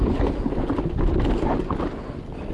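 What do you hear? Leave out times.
Electric mountain bike riding fast down a dirt forest trail: tyres rolling and skidding over dirt and roots, the bike rattling and knocking over bumps, with wind on the microphone.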